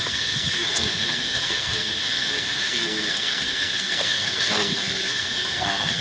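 Steady, high-pitched drone of insects, one band at a middle pitch and one higher, with a few faint brief sounds over it.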